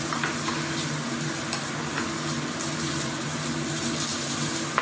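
Kitchen knife slicing chilies on a plastic cutting board: a few scattered light taps and a sharper knock near the end, over a steady hiss and low hum.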